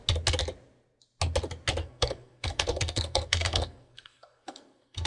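Typing on a computer keyboard: quick runs of keystrokes, broken by short pauses a little over half a second in and again near the end.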